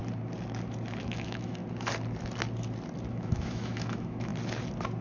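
Thin clear plastic bag crinkling and crackling as it is handled and opened to take out a pair of earphones, with a few sharper crackles scattered through.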